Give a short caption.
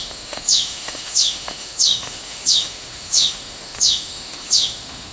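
Forest wildlife ambience.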